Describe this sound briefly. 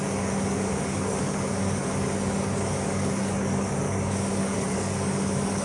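Paint booth ventilation fans running with a steady, loud hum, under the hiss of a compressed-air spray gun spraying paint.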